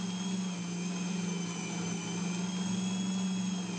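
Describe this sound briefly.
Tabletop bowl cutter running, its motor and knives chopping pork sausage meat into a smooth emulsion, with a steady hum and a high whine.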